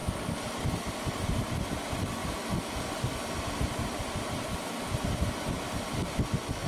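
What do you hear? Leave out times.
1999 Whirlpool ACM052XJ0 5,000 BTU window air conditioner running steadily: a constant fan-driven whoosh of air through the front grille with a fluttering low rumble underneath.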